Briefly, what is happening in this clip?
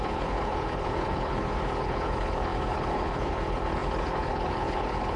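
T-Max 4x4 portable air compressor running steadily, pumping air through its hose into a deflated off-road tyre.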